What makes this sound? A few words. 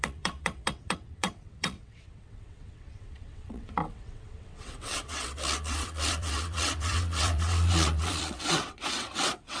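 hand tool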